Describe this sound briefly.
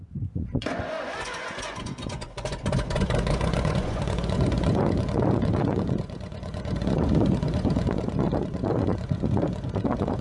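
Farmall M tractor's International 4.1-litre four-cylinder gas engine being started.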